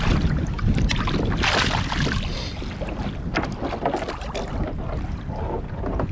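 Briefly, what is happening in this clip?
Wind buffeting the microphone over water lapping around a plastic sit-on-top kayak, with a few sharp knocks and clicks as a float line spool and paddle are handled.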